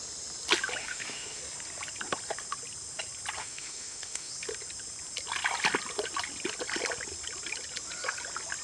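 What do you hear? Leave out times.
Wooden pestle pounding chili-herb sauce in a wooden mortar.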